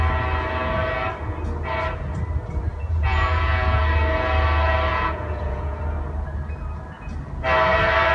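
Brightline passenger train's multi-tone horn sounding from down the line in a series of blasts: one ending about a second in, a short toot, then two long blasts. A steady low rumble runs underneath.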